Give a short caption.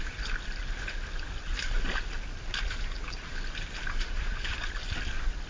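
Small creek trickling over rocks in a steady wash, with scattered small splashes and clicks.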